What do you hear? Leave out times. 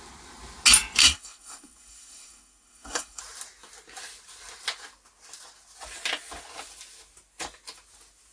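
Aluminium heatsinks and their metal brackets being taken apart by hand and with a screwdriver on a wooden workbench: irregular metallic clinks, clatters and small clicks of parts being handled and set down.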